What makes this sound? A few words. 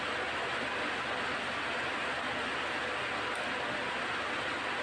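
spoon on bowl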